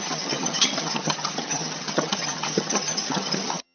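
Hoofbeats of a pair of Percheron draft horses walking on a wet dirt trail: irregular hoof strikes that cut off suddenly just before the end.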